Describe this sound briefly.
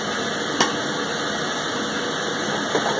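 Steady background hiss.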